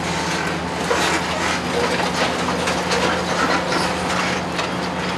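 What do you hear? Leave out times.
Demolition excavator's engine running with a steady hum while rubble and timber clatter and crack under its arm.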